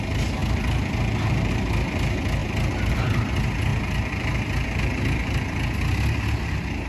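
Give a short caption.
Diesel engine of a hydra pick-and-carry crane running steadily as it hoists a dump-truck tipper body.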